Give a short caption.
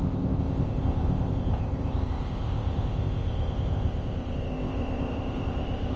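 Triumph Tiger 800's three-cylinder engine under way, heard from the bike with wind noise.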